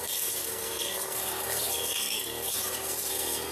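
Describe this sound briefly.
Backpack brush cutter's engine running steadily at high speed while its cutting head sweeps through thick cogon grass.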